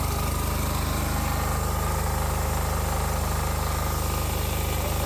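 A homemade diesel generator's 10 hp single-cylinder air-cooled diesel engine running steadily, with an even, rapid knock as it drives a bank of ECM motors that serve as permanent-magnet generators.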